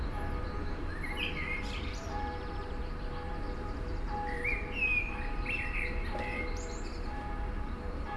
two bells competing... ambience notably quieter due to stay-at-home... beyond corona, both bells happen to be in need of repair or reset...
Nordrhein-Westfalen, Deutschland, April 2020